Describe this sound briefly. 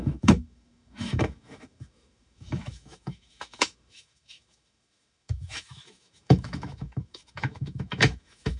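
Hard plastic clicks and knocks from a DeWalt drill's plastic housing halves being handled, fitted together and set down on a cutting mat. They come in irregular clusters.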